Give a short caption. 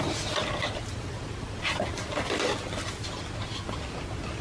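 Photobook pages turned by hand.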